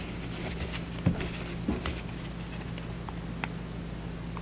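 A few faint taps and light rustles of trading cards being handled and set down on a playmat, over a steady low hum.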